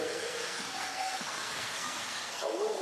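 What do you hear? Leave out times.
A race announcer's voice over a loudspeaker in stretches, over a steady high hiss from electric RC buggies with 17.5-turn brushless motors racing on a dirt track.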